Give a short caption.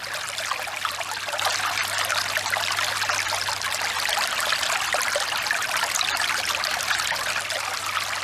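Small tabletop water fountain trickling and splashing steadily as water spills from tier to tier into its basins, with a low steady hum beneath.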